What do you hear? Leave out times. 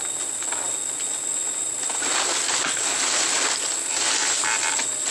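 A steady high night-insect chorus of crickets.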